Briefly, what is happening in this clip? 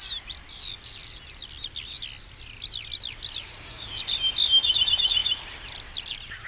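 Wild songbirds singing, several different songs in turn: high, rapid chirps and trills.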